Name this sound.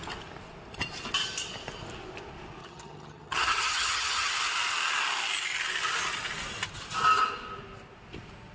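jigsaw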